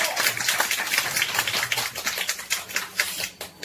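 A small audience clapping, the claps thinning out and fading away toward the end.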